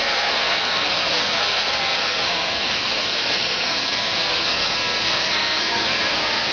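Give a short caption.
Air carbon arc gouging with an Arcair-Matic N7500 torch: the carbon electrode's arc and the compressed-air jet blasting molten steel out of the groove make a loud, steady crackling hiss.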